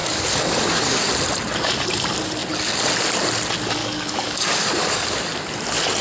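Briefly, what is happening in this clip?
Small waves lapping and washing against a muddy shoreline.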